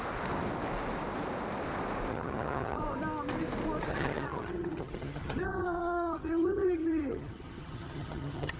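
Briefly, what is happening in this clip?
Electric go-kart running at speed, heard from a camera on the kart: a steady rumble with wind on the microphone, and a few short high squeals through the corners.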